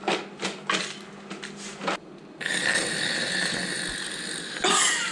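Handling of a seasoned-laver package and tableware on a table: a few short clicks and crinkles, then a steady hiss from about halfway through and one louder knock near the end.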